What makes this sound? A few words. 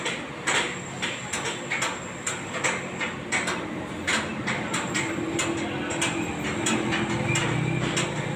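hammering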